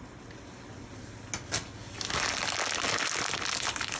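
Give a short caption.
A plastic bag of light brown sugar crinkling as it is handled and squeezed to pour the sugar out.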